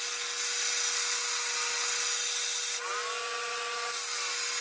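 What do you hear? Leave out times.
Belt grinder running while a forged steel knife blade is ground against the belt, giving a steady hum with a grinding hiss.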